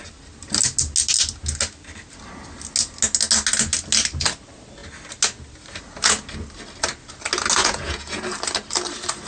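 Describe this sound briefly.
Clear protective plastic film being peeled off a graphics card's plastic fan shroud: intermittent crackling and crinkling in short clusters, with a few soft knocks as the card is handled.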